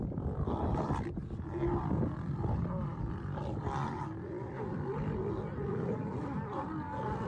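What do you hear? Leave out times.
A pride of lions growling and snarling as they scuffle together at close quarters.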